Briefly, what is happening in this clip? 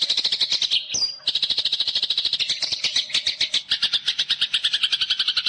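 Sparrows chattering in long, very fast runs of loud chirps, the dense harsh calling of sparrows fighting.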